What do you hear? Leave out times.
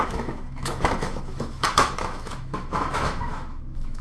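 Upper Deck hockey card packs being torn open by hand, their wrappers crinkling, with irregular rustles of cards and wrapper throughout.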